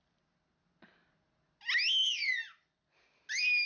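A small dog giving two high-pitched whines, each rising and then falling in pitch, the second one shorter. A light click comes about a second in.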